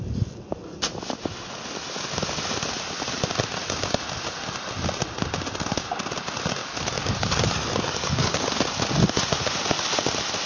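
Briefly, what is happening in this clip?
Weco Chrysanthemen Class 2 ground fountain burning.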